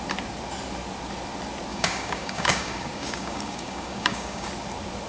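A few scattered light clicks and rubbing of hands handling an e-bike's plastic wiring plugs, over a faint steady room hum.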